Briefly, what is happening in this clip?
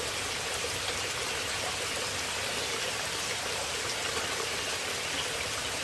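Steady rush of water from a small mountain waterfall cascading over rock, an even, unbroken hiss.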